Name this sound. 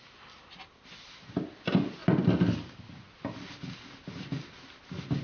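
water tap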